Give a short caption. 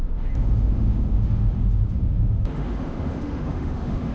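Car driving: a steady low engine and road rumble.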